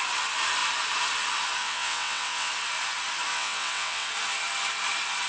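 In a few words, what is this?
sawmill machinery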